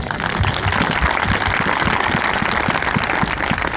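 A crowd applauding: many hands clapping together in a steady, dense spread of claps.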